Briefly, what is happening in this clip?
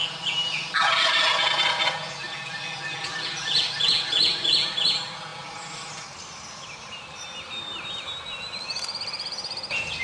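Eastern wild turkey gobbling at close range.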